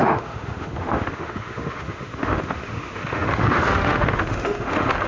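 A road vehicle on the move: engine and road noise full of irregular rattling knocks, with wind on the microphone, growing louder about three and a half seconds in.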